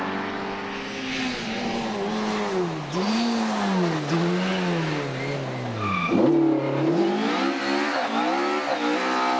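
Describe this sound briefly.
Rally car engines revving hard, the pitch climbing and dropping sharply again and again as the drivers change gear, one car after another.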